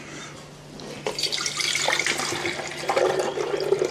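Milk pouring from a plastic measuring jug into a glass jar: a soft, steady splashing pour that starts about a second in.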